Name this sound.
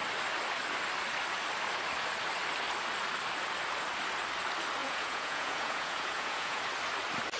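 stream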